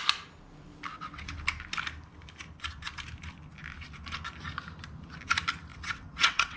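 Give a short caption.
Plastic toy cap-gun revolver clicking.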